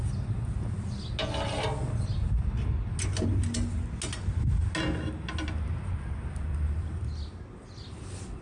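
Split firewood sticks knocking and clattering as they are picked up and handled, with a cluster of sharp knocks between about one and five seconds in, over a low steady rumble.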